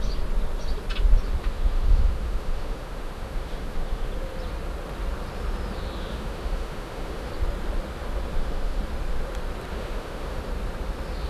stodby, morning time ambience
morning time ambience close the house area - sparrows hunting each other- crossing the air in high speed, wind movements, cicades, an owl in the distance the waves of the sea
international sound scapes - social ambiences and topographic field recordings
Dannemare, Denmark, September 2010